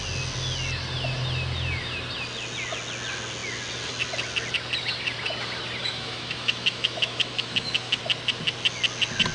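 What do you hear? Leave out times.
Poison dart frogs calling: quick chirps sliding down in pitch.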